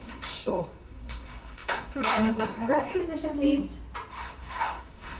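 Low, unclear talk with light clinks and knocks of small objects being handled.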